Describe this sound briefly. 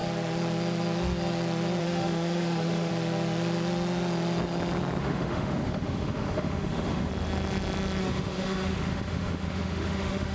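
Multirotor drone's motors and propellers whirring loudly, picked up by the camera on the drone itself.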